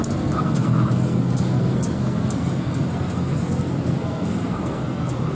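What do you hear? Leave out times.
KAI CC206 diesel-electric locomotive running light at low speed, its diesel engine humming.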